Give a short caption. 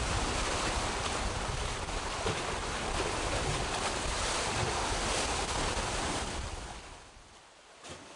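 Wind buffeting the microphone over choppy sea water rushing and splashing alongside a moving catamaran.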